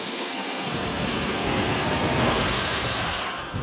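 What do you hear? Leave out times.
Sea waves breaking on a shore.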